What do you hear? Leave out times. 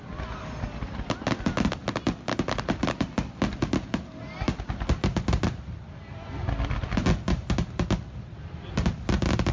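Fireworks finale.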